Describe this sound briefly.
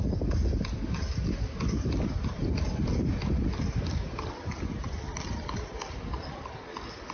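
Horse hooves clip-clopping on a paved street in a run of sharp, repeated hoof strikes.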